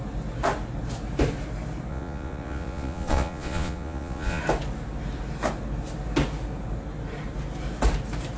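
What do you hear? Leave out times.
Burpees on an exercise mat over carpet.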